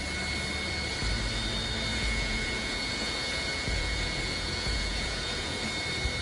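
Jet airliner's engines running with a steady high whine over a broad rush of noise.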